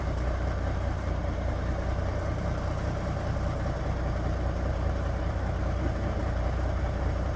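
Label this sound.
truck engine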